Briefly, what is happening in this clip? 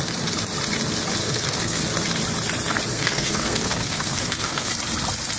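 Water from a natural spring dripping and running off a mossy rock overhang and splashing onto the rocks and into a shallow pool, a steady, even splashing.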